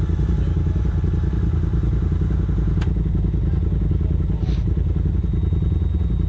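Polaris RZR side-by-side engine idling steadily while the machine stands still, with a single sharp click about three seconds in.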